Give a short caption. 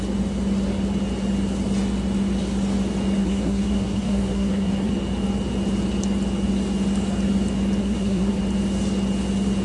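Steady, unchanging machine hum with a low drone and a thin, high steady whine above it.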